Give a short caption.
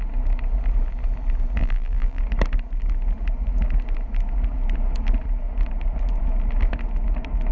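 Steady wind noise buffeting the microphone of a bicycle-mounted camera riding through rain, over the hiss of tyres on wet pavement, with scattered sharp ticks.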